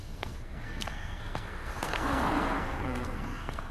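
City street background: a steady low traffic rumble, with scattered sharp clicks and a swell of noise about two seconds in.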